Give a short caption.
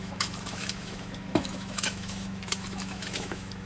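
Metal garden rake scraping and knocking through soil, stones and debris in irregular strokes, with sharper clinks now and then.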